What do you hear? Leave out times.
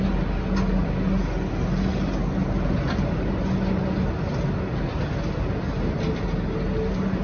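V/Line passenger carriages rolling past on the rails as the train departs: a steady rumble of wheels on track with a low hum and a few faint clicks.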